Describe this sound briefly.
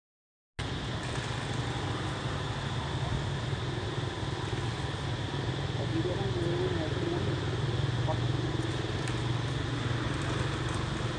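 Steady outdoor background noise with a low hum and faint distant voices.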